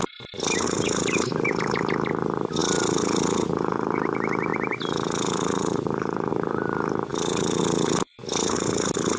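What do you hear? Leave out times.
Domestic cat purring loudly and close, pulsing with each breath, with a few short high chirps now and then.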